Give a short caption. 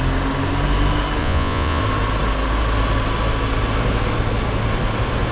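Adventure motorcycle engine running under way, its pitch rising and falling with the throttle and gear changes, over steady rushing wind noise.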